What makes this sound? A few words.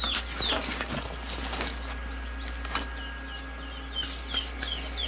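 chicks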